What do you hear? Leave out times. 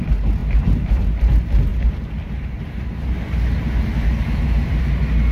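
Road noise from inside a moving car: a low rumble of engine and tyres.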